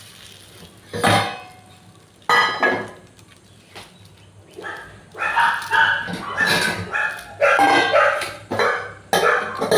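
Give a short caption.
Dogs barking and yipping in repeated short bursts, in anticipation of being fed, with a few sharp metallic clanks of stainless steel dog bowls being set down on a counter.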